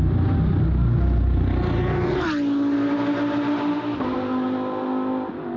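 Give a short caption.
Audi R8 LMS race car's 5.2-litre V10 running hard on track.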